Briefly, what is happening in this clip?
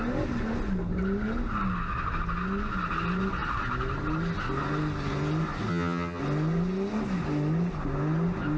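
Turbocharged BMW E46 325 with an M50B25 2.5-litre straight-six, revving up and down over and over as the car drifts, with the tyres skidding and squealing.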